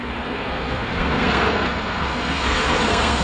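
Twin-engine jet airliner approaching low overhead, its engine noise growing steadily louder, with a high-pitched whine coming in over the last second or two.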